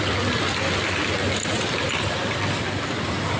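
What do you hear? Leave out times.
Pedestrian street ambience picked up on a phone microphone while walking: a steady rushing hiss.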